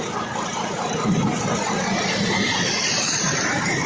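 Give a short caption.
Road traffic on a flooded highway: truck, bus and car engines running, with tyres swishing through standing water.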